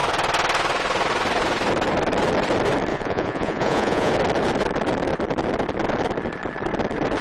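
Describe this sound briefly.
Helicopter rotor and engine noise, loud and steady, with a fast, even chop from the blades as the aircraft descends toward its landing pad.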